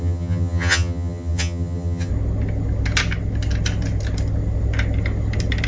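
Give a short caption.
Clicks and taps of small diecast metal model cars being handled, over a steady low hum.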